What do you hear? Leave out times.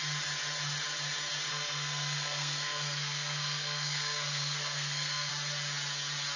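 Oshima 180 W electric orbital sander running steadily, its sandpaper pad rubbing over a puttied wall patch: a constant motor hum under an even, gritty hiss of abrasion.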